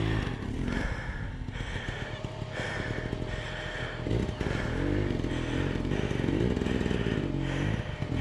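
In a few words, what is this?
dirt bike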